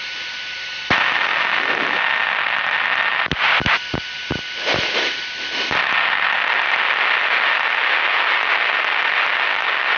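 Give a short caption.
Aviation radio static over the aircraft intercom.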